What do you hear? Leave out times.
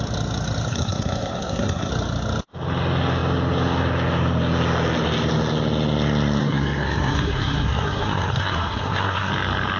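Small propeller airplane passing low over the runway.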